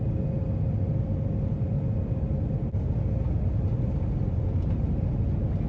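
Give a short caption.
Airliner cabin noise: the engines and rushing air make a loud, steady low rumble.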